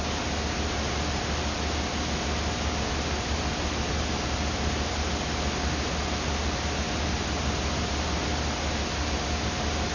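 Steady hiss with a low hum and a thin steady tone, unchanging throughout: the noise of a blank stretch of videotape playing back with no programme sound.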